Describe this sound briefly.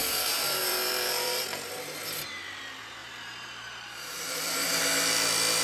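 Abrasive chop saw cutting steel stock: the motor runs at full speed while the wheel grinds through the metal.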